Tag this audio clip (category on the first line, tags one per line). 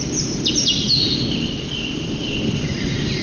Soundscapes > Nature
modified-soundscape
sound-installation
weather-data
raspberry-pi
phenological-recording
natural-soundscape
soundscape
nature
alice-holt-forest
artistic-intervention
Dendrophone
data-to-sound
field-recording